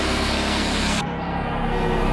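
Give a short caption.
Kei mini truck driving past, its small engine running with tyre and road noise.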